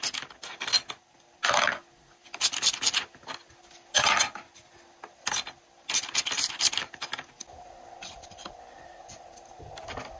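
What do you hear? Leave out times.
Small plastic toy food pieces being handled and set down in a toy kitchen's plastic dish basket and on its counter: clusters of plastic clicks, taps and scrapes with short pauses between them.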